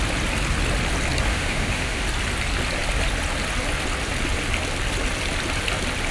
Givet, Quai de la Houille
Givet, France